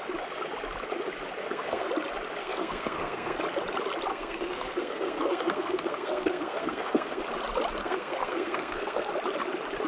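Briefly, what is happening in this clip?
River water swishing and gurgling around the legs of a knee-deep wading angler.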